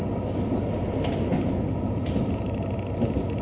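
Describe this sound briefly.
Steady running noise inside the cabin of a moving limited express diesel train: an even low rumble of wheels on rail and engine, with a few faint knocks.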